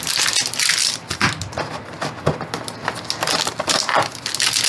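Foil booster-pack wrappers crinkling and a clear plastic box insert rustling as a stack of packs is lifted out by hand, in a run of short, irregular crackles.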